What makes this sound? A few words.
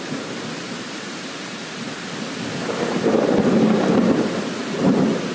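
thunder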